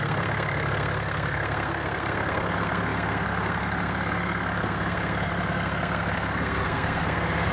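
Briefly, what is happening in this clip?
6.7-litre Cummins inline-six turbo-diesel idling steadily, freshly restarted after a fuel filter change.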